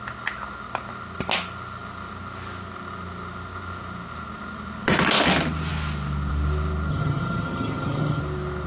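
Plastic deodorant stick handled with a few light clicks, then set down on a wood floor with a loud clatter of several quick knocks a little past halfway, followed by a low rumble.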